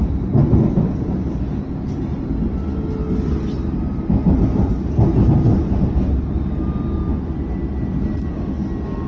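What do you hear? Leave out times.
London Underground S Stock train running between stations, heard from inside the carriage: a steady rumble of wheels on track, with faint whining tones that glide in pitch.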